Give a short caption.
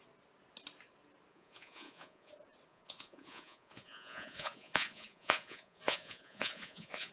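Trading cards being handled and flipped through, faintly.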